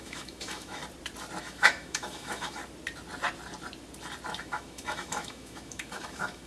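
Metal spoon stirring and scraping mashed garlic around in melted butter in a nonstick wok: irregular soft scrapes and light clinks against the pan, the sharpest about one and a half seconds in, over a faint steady sizzle.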